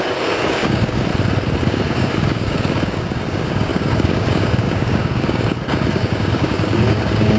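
An engine running steadily, a low rumble with no change in speed.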